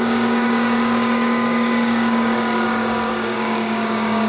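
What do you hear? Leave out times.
Parker Majestic internal grinder running.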